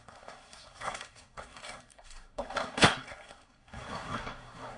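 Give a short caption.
A cardboard blaster box of hockey cards being handled and opened, and foil card packs being torn open and crinkled, in irregular bursts.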